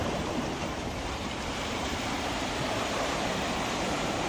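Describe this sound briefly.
Sea waves washing and splashing against the rocks and concrete blocks of a breakwater, a steady rushing wash.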